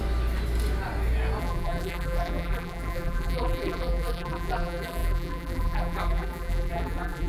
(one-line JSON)
{"title": "Da'an District, Taipei - In the restaurant", "date": "2013-05-10 14:34:00", "description": "In the restaurant, Air conditioning noise, Sony PCM D50 + Soundman OKM II", "latitude": "25.02", "longitude": "121.53", "altitude": "18", "timezone": "Asia/Taipei"}